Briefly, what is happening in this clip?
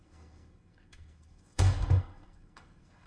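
Hand tools knocking and clicking while the engine oil drain bolt is loosened.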